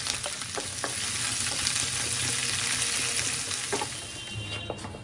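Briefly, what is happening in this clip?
Sliced onions and green capsicum sizzling in hot oil in a non-stick kadai.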